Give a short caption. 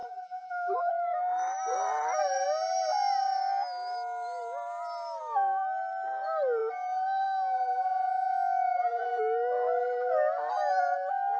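Several wolves howling together in chorus, overlapping voices holding long notes and sliding up and down in pitch.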